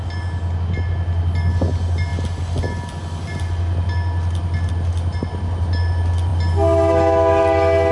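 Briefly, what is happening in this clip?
Approaching EMD diesel freight locomotive, its engine droning steadily, sounding its multi-chime air horn.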